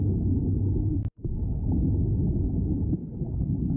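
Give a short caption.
Muffled underwater rumble of water and streaming air bubbles, heard through an underwater camera's housing.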